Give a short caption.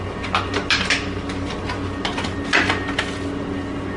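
Sharp clicks and light taps of a small kitchen container being opened and handled while blueberries are set onto a pancake plate.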